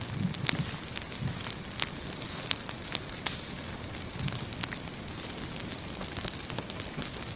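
Fire burning, with a steady faint hiss and irregular sharp crackles and pops.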